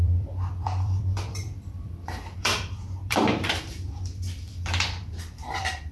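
A few short knocks and scrapes as a small wooden box and a roll of edge banding are handled and set down on the workbench, over a steady low hum. The sharpest knocks come about two and a half seconds in and again just under a second later.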